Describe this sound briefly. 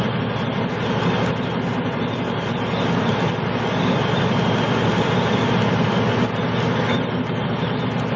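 Steady drone inside a big-rig truck cab cruising at highway speed: the diesel engine running under constant road and tyre noise.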